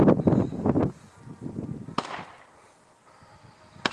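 Handgun shots in the open. A loud shot at the start echoes away over about a second, a fainter shot comes about two seconds in, and another sharp crack comes near the end.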